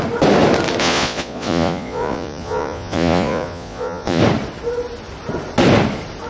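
Fireworks going off in a series of sharp bangs, about six of them roughly one to one and a half seconds apart, each with a short echo.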